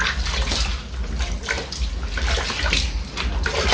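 Water sloshing and splashing in a plastic bucket as a hand dips and swishes a sheet of 400-grit wet-and-dry sandpaper, wetting it for wet sanding.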